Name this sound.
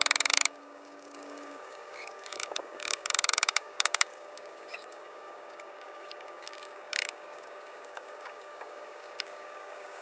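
hand tool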